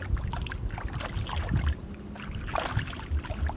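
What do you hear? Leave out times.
Shallow muddy water sloshing and splashing in irregular bursts as a person wades through it and reaches under the surface with a hand.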